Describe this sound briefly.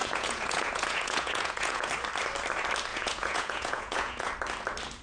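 Audience applauding.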